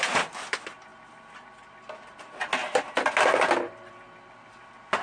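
Metal toy steam engines and their parts being moved and set down on a wooden workbench: clinks, knocks and scraping in short clusters, busiest about halfway through, with a last knock near the end.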